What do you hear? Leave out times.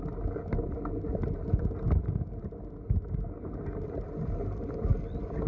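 Pedicab rattling and rumbling as it rolls over rough, grassy ground.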